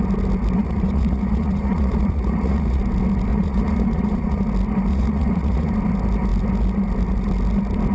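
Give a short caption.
Loud, steady wind and road noise on the microphone of a camera mounted on a road bike's handlebars at racing speed.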